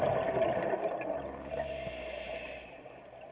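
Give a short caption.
Scuba diver breathing through a regulator underwater.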